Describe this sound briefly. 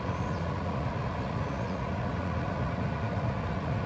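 Tugboat's diesel engine running steadily under load as it moves a barge.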